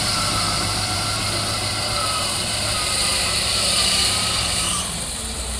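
Wheel loader's diesel engine running as the machine drives with a loaded bucket of sand, with a wavering high whine over it for the first four seconds or so. About five seconds in the whine stops and the low engine hum strengthens as the boom starts lifting the bucket.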